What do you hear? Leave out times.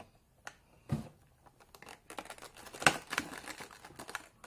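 Cardboard Funko Pop box being opened and its clear plastic blister insert pulled out: rustling, crinkling and scattered clicks of card and plastic, coming in bursts.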